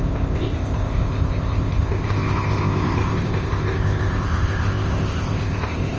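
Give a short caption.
Steady rumble of slow street traffic heard from inside a vehicle: a box truck and a HOWO concrete mixer truck crawling past close by with their engines running.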